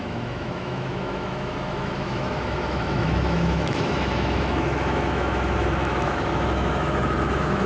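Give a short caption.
Clausing Model 2274 20-inch variable-speed drill press running.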